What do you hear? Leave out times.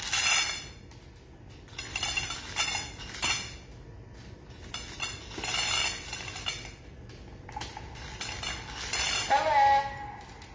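Dual automatic pet feeder dispensing dry kibble into two stainless steel bowls, the pieces rattling and clinking against the metal in short bursts.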